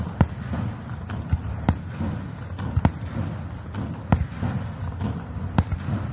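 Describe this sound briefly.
Aerial fireworks display.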